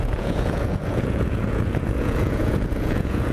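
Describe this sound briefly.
Motorcycle engine accelerating, its pitch rising.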